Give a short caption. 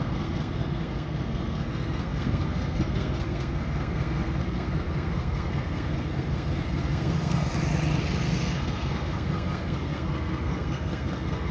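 ALCO diesel locomotive's engine working under load as it hauls a freight train, a steady deep pulsing rumble while it smokes heavily.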